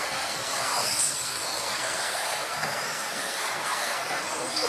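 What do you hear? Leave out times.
A pack of electric radio-controlled off-road cars racing. Their motors give many overlapping high whines that rise and fall in pitch as they speed up and brake, over a steady hiss.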